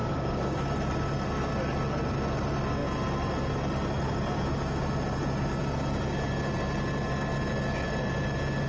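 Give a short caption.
Helicopter engine and rotor running steadily in level flight, heard inside the cabin as a constant low hum over a rushing noise.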